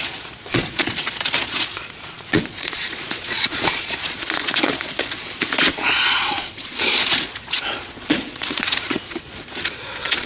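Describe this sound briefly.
Rotten wood of a dead tree stump being hacked with a hatchet and broken apart by hand: about six loud, sharp cracks at irregular intervals, among smaller crackling and splintering.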